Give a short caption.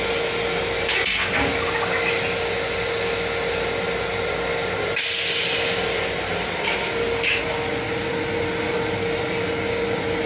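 Metro-North M7 railcar restroom: a steady hum throughout, a few sharp knocks from the toilet seat and fittings, and several short hissing rushes.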